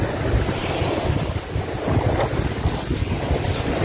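Wind buffeting the microphone in uneven gusts, over surf washing onto a shingle beach.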